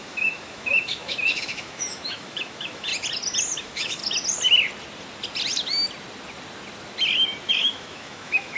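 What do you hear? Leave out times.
Birds chirping and singing.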